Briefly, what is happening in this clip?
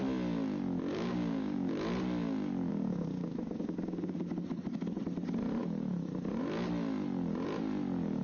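Suzuki Thunder's single-cylinder four-stroke engine blipped in short revs through its rebuilt muffler.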